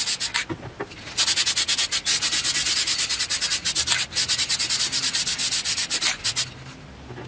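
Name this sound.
spray can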